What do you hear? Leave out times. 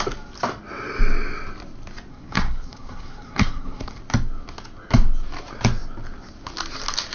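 Foil wrapper of a baseball card pack crinkling and tearing as it is opened by hand, with sharp clicks as the cards are flicked through one by one.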